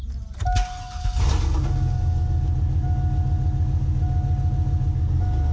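Chevrolet 1500 pickup's engine, heard from inside the cab, starting about a second in and settling into a steady, rumbling idle. A warning chime beeps in a regular on-off pattern about once a second. The engine has a leaking exhaust manifold that has been making it tick.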